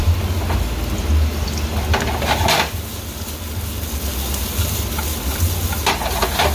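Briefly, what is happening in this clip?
Sliced onions sizzling in hot oil in a frying pan over a steady low rumble.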